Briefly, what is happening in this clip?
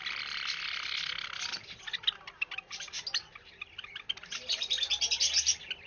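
A flock of caged lovebirds chattering: rapid, shrill, high-pitched chirps and squawks, with a few short pauses.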